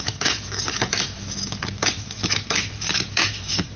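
Pokémon trading cards flipped through one at a time in the hand: faint, irregular clicks and flicks of card stock sliding past card stock.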